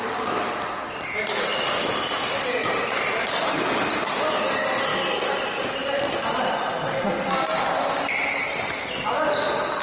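Badminton doubles rally: rackets hitting the shuttlecock back and forth, a long run of sharp hits through the whole stretch.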